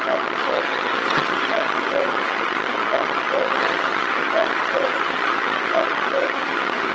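Common cuckoo calling its falling two-note 'cuck-oo' over and over, about one call every second and a half, some six times, over a steady rushing hiss.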